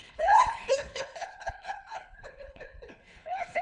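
Two men laughing hard, a long laugh that rises sharply, holds on a drawn-out high note, dies down briefly near the three-second mark and then breaks out again.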